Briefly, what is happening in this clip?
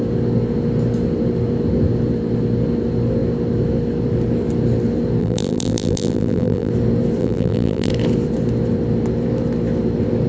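Small plastic handling sounds from a miniature toy detergent bottle turned in the fingers.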